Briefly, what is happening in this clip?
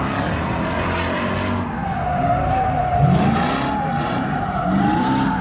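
Drift car's engine revving hard over and over.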